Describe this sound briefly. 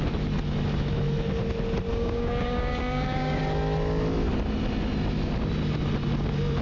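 Gabro Stage 3 tuned Aprilia Tuono V4 motorcycle engine under hard riding, its revs climbing and dropping again and again as it pulls through the gears and backs off.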